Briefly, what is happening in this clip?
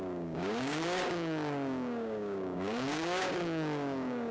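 BMW M4 Competition F82's twin-turbo straight-six, breathing through an Akrapovic titanium slip-on exhaust and Evolution link pipes with the exhaust valves open, revved repeatedly at standstill.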